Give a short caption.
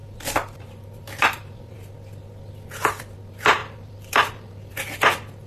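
Chef's knife chopping vegetable stalks on a wooden cutting board.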